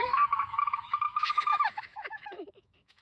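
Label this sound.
person screaming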